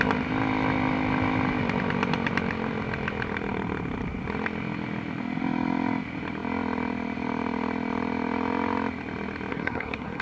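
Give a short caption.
Suzuki RM-Z250 four-stroke single-cylinder dirt bike engine running under a rider's throttle, its pitch rising and falling.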